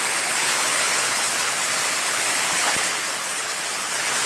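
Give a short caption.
Heavy rain pouring onto a paved road.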